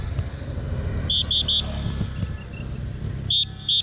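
A motorcycle's engine rumble fades away as it passes. Over it, a whistle is blown in short, shrill blasts: three quick ones about a second in and two more near the end. This is the usual warning that the race riders are about to come through.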